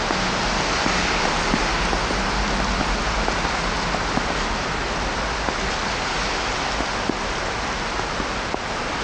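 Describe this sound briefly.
Steady hiss of a city street in falling wet snow.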